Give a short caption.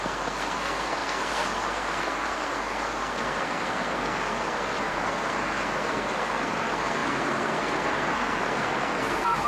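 Nokia slider mobile phone keypad tones: about ten quick beeps as a number is dialed, over a steady background hiss.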